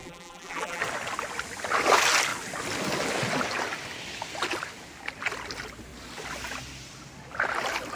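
Shallow seawater sloshing and lapping in repeated surges of splashy noise, one every second or two, loudest about two and a half seconds in.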